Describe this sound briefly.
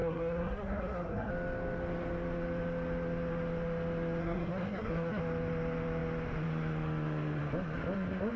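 Suzuki GSX-R sportbike's inline-four engine at highway speed.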